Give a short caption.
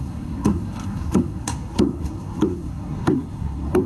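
Long wooden pestle pounding dry corn kernels in a wooden mortar.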